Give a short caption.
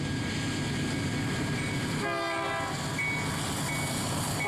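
Approaching diesel freight locomotives sounding a multi-chime air horn in four blasts.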